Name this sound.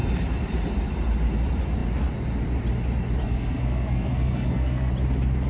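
diesel train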